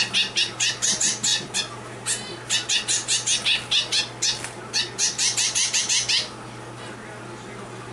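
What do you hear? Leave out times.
A zebra finch fledgling giving food-begging calls.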